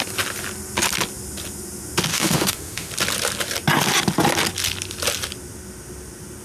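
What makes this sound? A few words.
plastic packaging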